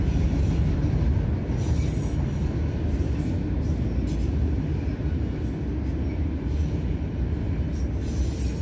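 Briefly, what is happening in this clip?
Autorack freight cars rolling past close by: a steady rumble and clatter of steel wheels on rail, with irregular sharper clanks and screeches.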